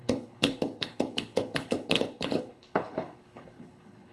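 Quick irregular run of about a dozen sharp metallic clicks as the alligator-clip jumper lead is worked on a lawn mower starter solenoid; the clicks stop about three seconds in.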